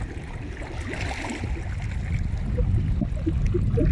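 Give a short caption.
Small waves lapping and splashing against a rocky lakeshore.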